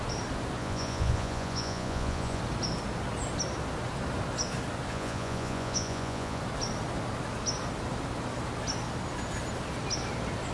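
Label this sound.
bird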